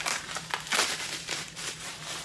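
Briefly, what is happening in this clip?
Wrapping on a package of trading cards being crinkled and pulled open by hand: a run of irregular crinkles and crackles with a few sharper snaps.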